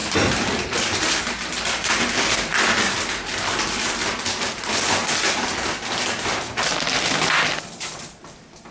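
Plastic bag of frozen crinkle-cut fries crinkling and rustling as it is handled and opened, with a few louder crackles. Near the end it gives way to quieter light taps as the frozen fries are spread by hand on a foil-lined baking tray.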